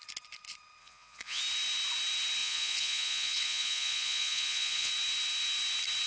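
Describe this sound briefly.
A few light clicks.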